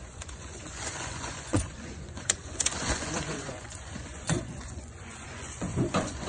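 Water jet from a hose wand spraying into a termite mound and washing out wet earth, a steady hiss, with several sharp knocks scattered through it.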